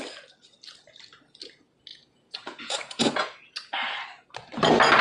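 Wet slurping as instant noodles are sucked up from a bowl, in short scattered bursts. A loud voice breaks in near the end.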